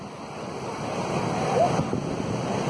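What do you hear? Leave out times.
Floodwater of the Cauvery river rushing and churning over rocks in a steady roar of white noise that builds in loudness, with wind buffeting the microphone.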